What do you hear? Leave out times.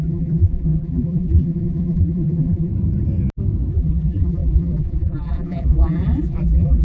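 Airliner cabin noise during descent: a steady low rumble of engines and airflow, with faint voices heard over it at times.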